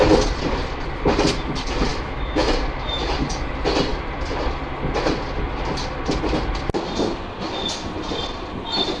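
Moka Railway diesel railcar running along the track: a steady low rumble under wheels clacking over rail joints about once a second. Short high squeaks come in near the end.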